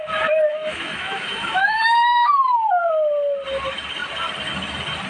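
Dog howling: two long howls, each rising briefly and then sliding down in pitch, the second ending about three and a half seconds in. After that only a steady background noise remains.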